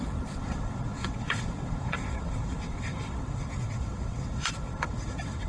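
Pencil writing on paper, faint, with a few light taps and clicks, the sharpest about four and a half seconds in, over a low steady hum.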